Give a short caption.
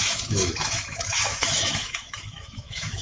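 Food sizzling in a small cast-iron skillet on high heat while a wooden spatula stirs and scrapes it.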